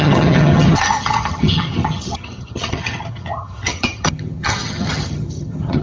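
A steady rushing noise cuts off about half a second in, then scattered clinks and taps of a metal spoon and a stovetop moka pot being handled and set on a gas hob grate, with two sharper clinks just past the middle.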